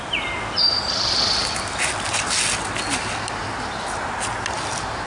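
Woodland ambience with birds calling: a short whistled note about half a second in, then a higher held note, over a steady background hum of insects. A few faint knocks and clicks come around the middle and near the end.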